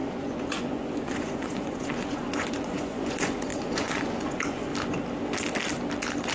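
Close-up eating sounds: scattered crunches, crackles and wet clicks as green-chili fried chicken is chewed and picked apart by hand. A steady low hum runs underneath.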